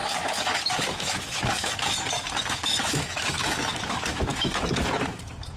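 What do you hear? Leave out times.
Trash tumbling out of a mesh bag into a plastic wheeled garbage bin.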